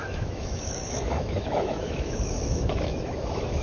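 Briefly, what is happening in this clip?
Waterhole ambience at dusk.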